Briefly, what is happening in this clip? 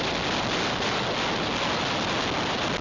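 Loud, steady wind noise buffeting the microphone of a camera on a Yamaha SR 500 motorcycle riding at speed, with the bike's single-cylinder engine running underneath it.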